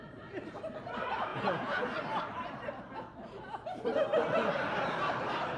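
Audience laughing in a large hall, the laughter swelling about a second in and again, louder, about four seconds in.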